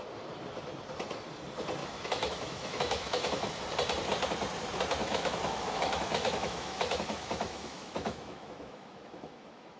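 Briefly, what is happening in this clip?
JR Shikoku Shiokaze limited express electric train passing at speed.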